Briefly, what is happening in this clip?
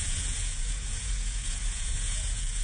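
Strong wind buffeting an action camera's microphone: a steady low rumble under a high hiss.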